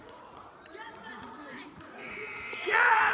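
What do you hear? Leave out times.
Gym crowd noise.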